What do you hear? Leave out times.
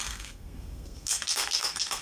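Aerosol spray-paint can spraying in several long hissing bursts with short pauses between them, with a crackle in the hiss. The can is spitting paint out unevenly and leaving speckles on the part.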